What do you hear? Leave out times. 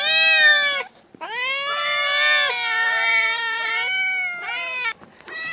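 Several domestic cats meowing over and over: about four bouts of long, drawn-out meows, more than one cat calling at once in places. They are cats gathered and calling to be fed.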